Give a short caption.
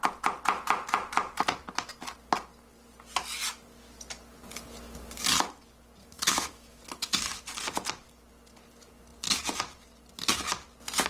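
Chef's knife chopping a peeled onion on a plastic cutting board.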